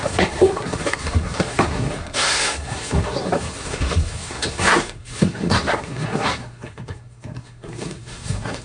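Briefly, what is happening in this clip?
A diamond painting canvas with its plastic cover film being rolled up by hand on a tabletop: irregular rustling and rubbing.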